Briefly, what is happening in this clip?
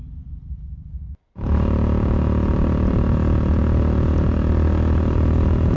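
Custom motorcycle's engine running at road speed, heard from on board. The note steps up and down several times as the rider works the throttle.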